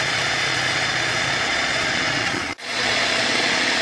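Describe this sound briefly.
Electric hand mixer running steadily, its twin beaters whipping cream and milk.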